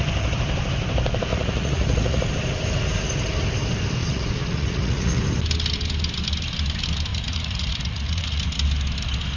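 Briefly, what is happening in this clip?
Engines of WWII German half-tracks running as the vehicles drive across a field, a steady low drone.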